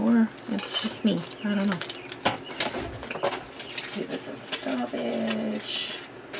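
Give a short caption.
Hand-cranked manual die-cutting machine and its cutting plates being handled.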